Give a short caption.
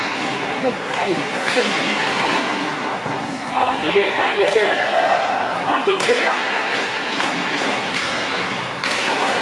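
Inline hockey play: repeated sharp knocks and thuds of sticks and puck striking each other, the floor and the rink boards, scattered through the whole stretch, with voices in the background.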